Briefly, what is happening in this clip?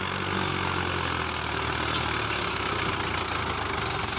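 Swaraj 843 XM tractor's three-cylinder diesel engine running under load as it tries to pull its loaded trailer out of wet sand and mud.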